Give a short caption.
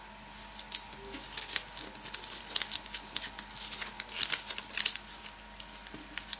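Sheet of origami paper being folded and creased by hand: faint, irregular crinkling and rustling with scattered sharper crackles as the folds are pressed.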